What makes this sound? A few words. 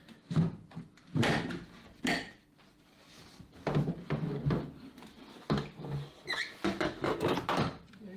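ratchet wrench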